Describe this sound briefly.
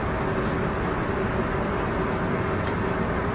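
Barge's sand-unloading machinery running steadily, a constant hum over an even rush, while alluvial sand slides down into the hold's discharge opening.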